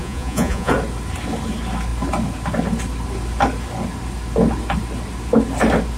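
A spatula knocking and scraping against a frying pan while stirring gravy, a string of irregular light knocks, with several louder ones in the second half.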